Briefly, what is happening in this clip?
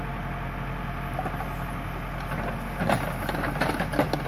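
Case backhoe loader's diesel engine running steadily while the backhoe arm works, with short knocks and scrapes now and then from the bucket tearing brush and mud out of the ditch.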